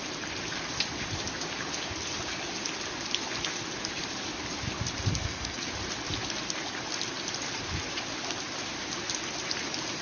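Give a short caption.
Steady rain falling on a pond and the plants around it, a dense patter of drops on the water.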